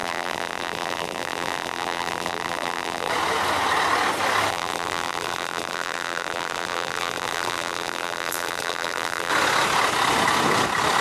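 Scania T-series V8 diesel truck engine running as the tractor unit rolls slowly up, growing steadily louder as it nears.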